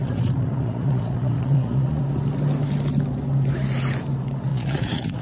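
Steady low hum of a motor, a single pitch that neither rises nor falls. Brief rustling noises come over it about three and five seconds in.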